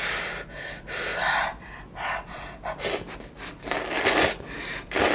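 Eating sounds close to the microphone as hot noodles and rice cakes are eaten: a string of short airy bursts of breath and slurping, the loudest two near the end.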